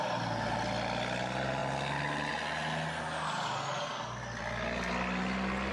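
Truck engine running steadily, dipping briefly about three and a half seconds in and then picking up again.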